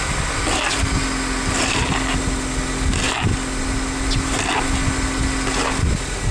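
Snow shovel scraping snow off a driveway in about six short strokes roughly a second apart, with a faint steady low hum underneath.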